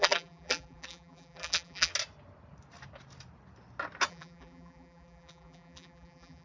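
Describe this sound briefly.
Sharp, irregular clacks and knocks of a lawn mower's plastic gas tank and recoil housing being pressed and seated back onto the overhead-valve engine, in three short clusters, the last a pair.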